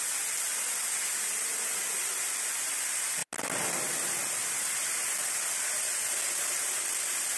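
Heavy rainwater pouring down a stairwell wall and steps, a steady hiss of falling water. It cuts out for an instant just before three and a half seconds in.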